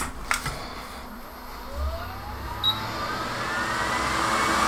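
Hot air rework station's blower spinning up: a few light clicks, then from about two seconds in a whine that rises in pitch and settles into a steady whir, as hot air is brought to the board to reflow freshly placed parts.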